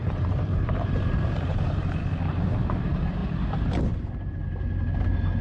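Steady low rumble of a vehicle heard from inside its cab, with one sharp knock about three and a half seconds in.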